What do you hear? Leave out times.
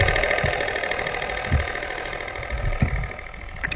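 Steady mechanical hum of a boat engine heard through the water by an underwater camera.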